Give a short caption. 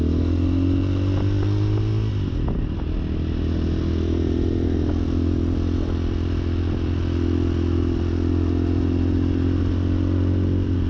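Hawk 250 single-cylinder dual-sport motorcycle engine accelerating through the gears.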